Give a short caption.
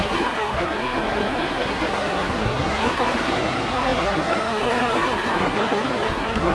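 Rushing water of a shallow river riffle around a kayak, with the splashes of double-bladed paddle strokes. Wind buffets the microphone in irregular low rumbles.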